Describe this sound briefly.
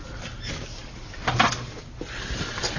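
Tongue-and-groove pliers clicking and scraping on a brass fitting as a copper gas line's nut is tightened onto a water heater's gas control valve.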